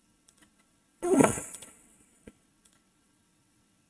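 A few faint, scattered computer mouse clicks over a faint steady low hum. About a second in there is a short breathy exhale from the person at the desk.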